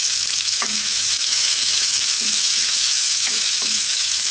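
Sliced red onion and garlic sizzling steadily in hot oil in a wok, with a spatula scraping and tapping against the pan about five times as they are stirred.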